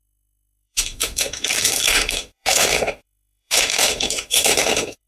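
Foil wrapper of a Pokémon trading card booster pack being torn open and crinkled by hand, in four short bursts of crackling from about half a second in.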